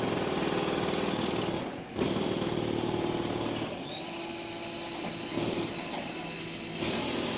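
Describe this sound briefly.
Construction machinery running steadily, with heavy diesel engine noise and mechanical rattling of the kind made by excavators and breakers. The noise breaks off and changes abruptly a few times.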